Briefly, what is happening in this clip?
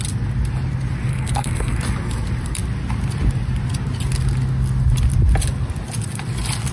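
Hands patting and pressing loose, dry potting soil with twigs in it into a plastic pot, giving scattered soft crackles and small clicks over a steady low rumble.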